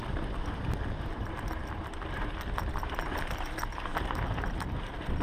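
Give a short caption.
Wind buffeting an action camera's microphone as a mountain bike rolls over a bumpy dirt track, with tyre rumble and scattered rattling clicks from the bike.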